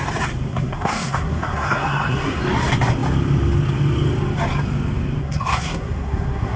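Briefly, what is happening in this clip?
Mop scraping and knocking irregularly over a van's rubber floor mat, over the steady low hum of passing road traffic.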